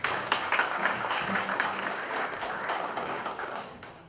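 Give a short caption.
Audience applauding.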